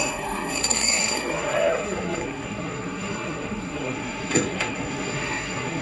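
New York City subway train of R160 cars standing at the platform after braking in. High wheel squeal dies away in the first second or two, then a steady rumble and hiss, with one short knock about two-thirds of the way through.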